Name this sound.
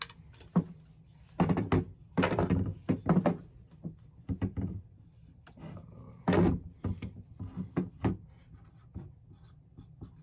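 cordless drill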